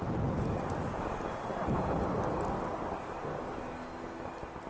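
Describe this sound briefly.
Night wind ambience.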